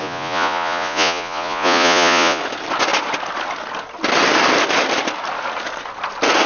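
Clattering of many snail shells knocking against each other and against stainless-steel trays and a basin as handfuls are scooped and dropped, with wet splashing. The clatter comes in several dense spells a second or so long.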